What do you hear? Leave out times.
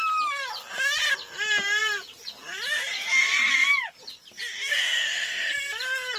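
Chickens clucking, a quick run of short, arched calls one after another.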